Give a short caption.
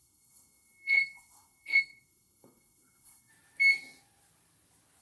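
CNY E900 embroidery machine's touchscreen beeping at each key press.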